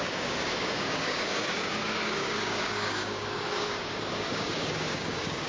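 Airbus A330-900neo's Rolls-Royce Trent 7000 jet engines running at low taxi thrust, a steady loud rumble as the airliner rolls along the ground.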